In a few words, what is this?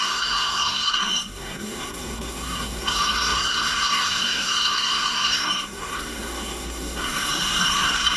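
bench grinder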